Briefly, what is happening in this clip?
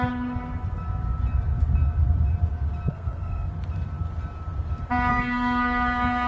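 A train horn sounding several notes at once, in two long blasts and a short one.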